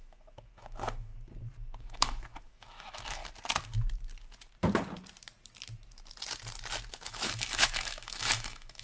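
A hockey card pack's wrapper being torn open and crinkled by hand, with the rustle and clicks of cardboard box handling before it and a single knock about halfway through; the tearing and crinkling are densest over the last few seconds.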